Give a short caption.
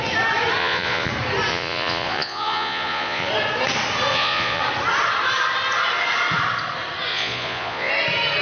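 Indoor volleyball rallies echoing in a gym: the ball is struck now and then with sharp smacks, over near-constant shouts and calls from players and spectators.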